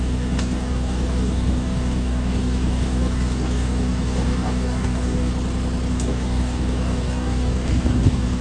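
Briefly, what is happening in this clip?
Mini excavator's diesel engine idling steadily, heard from the operator's cab.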